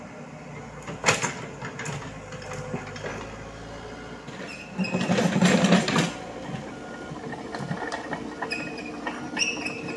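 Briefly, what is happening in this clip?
Komatsu PC78US mini excavator's diesel engine running steadily as the machine digs.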